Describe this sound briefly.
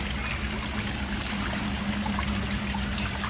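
Shallow ditch water trickling steadily, with scattered light taps and rustles from hands working at the edge.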